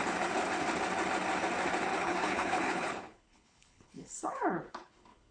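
Electric domestic sewing machine running steadily while stitching elastic onto a fabric sheet's edge, then stopping abruptly about two and a half seconds in.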